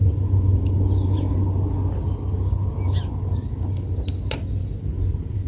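One sharp snip of hoof nippers cutting through a pony's hoof about four and a half seconds in, over small birds chirping and a low steady background hum.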